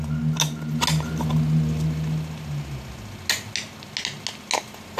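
Sharp plastic clicks and taps from a small plastic glue tube being squeezed out by hand over a glass bowl: a couple early on, then a quick run of about seven in the last two seconds. Under the first clicks a low steady hum fades out about three seconds in.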